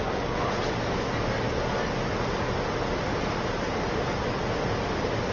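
A VIA city transit bus idling while stopped, heard inside the passenger cabin as a steady drone.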